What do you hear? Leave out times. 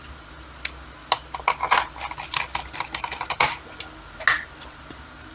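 Small hand screwdriver driving the screws of a plastic laptop bottom cover back in.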